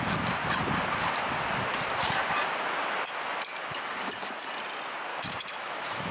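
Clicks, scrapes and light metal rattles of a folding black metal rod tool being drawn out of a backpack's side pocket, with nylon webbing and fabric brushing, over a steady hiss.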